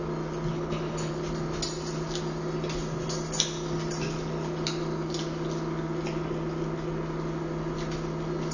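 Metal fork clinking and scraping against a dinner plate while eating: a handful of light clicks, most of them in the first half. A steady low hum runs underneath.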